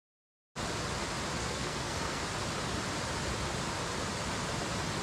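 Steady rush of falling water from a waterfall, cutting in abruptly after total silence about half a second in, with a brief dip near the end.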